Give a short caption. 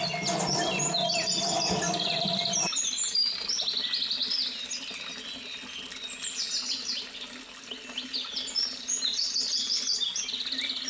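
Many small birds chirping, short calls overlapping throughout.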